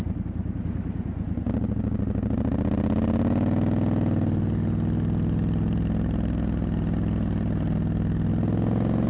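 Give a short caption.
Triumph Scrambler 1200 XC's 1200 cc parallel-twin engine running steadily at road speed.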